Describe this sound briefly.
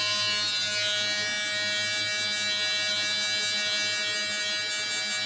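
Electric hair clipper buzzing steadily as it trims hair at the sides and bangs.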